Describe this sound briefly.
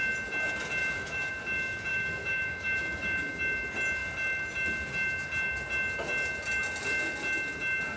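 Freight train boxcars rolling past at close range.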